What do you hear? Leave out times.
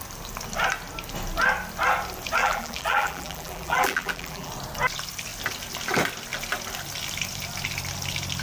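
Chicken necks deep-frying in hot oil in a wok: a steady sizzle.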